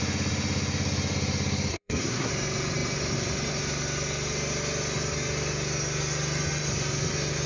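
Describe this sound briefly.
Portable bandsaw sawmill's engine running steadily.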